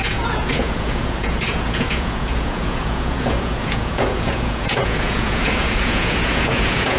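Irregular light metal clicks and taps as a wrench is worked on a bicycle wheel's hub axle, with two sharper clicks around four and a half seconds in and near the end, over a steady low hum.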